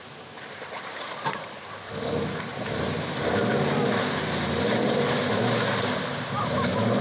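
Pickup truck engine revving hard as the truck works through a mud pit with its wheels churning in the mud, the pitch rising and falling several times. The revs are loudest near the end, then drop off suddenly.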